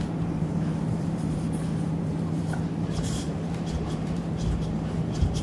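Wooden rolling pin rolling out puff pastry dough on a floured stainless steel table: faint, soft rubbing, with a light knock near the end, over a steady low hum.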